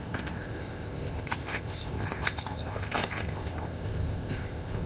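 Hooked carp splashing and thrashing at the surface as it is brought over a landing net: a few short splashes in the middle, the loudest about two and a half seconds in, over a steady low rumble.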